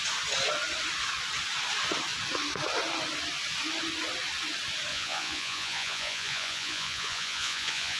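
Steady hiss of factory background noise inside a storage hall, with a couple of short knocks about two to three seconds in.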